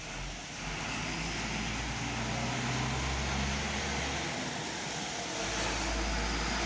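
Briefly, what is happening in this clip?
Road traffic on a wet road.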